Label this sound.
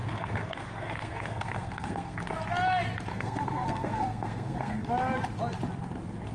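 voices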